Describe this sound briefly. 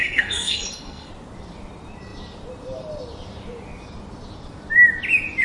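Birdsong.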